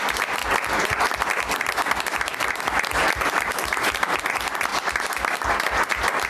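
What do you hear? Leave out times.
Audience applauding, many people clapping steadily.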